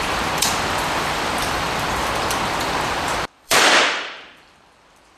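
A single shot from a Webley & Scott Mk IV pocket revolver firing low-powered .38 Smith & Wesson, about three and a half seconds in: a sharp crack with a short echo dying away. Before it there is a steady hiss, with a faint sharp click about half a second in.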